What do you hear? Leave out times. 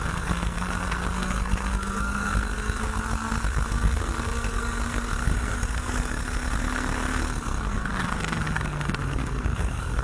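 IAME X30 125cc two-stroke kart engine heard from onboard at racing speed. Its pitch climbs slowly as the kart picks up speed along each straight.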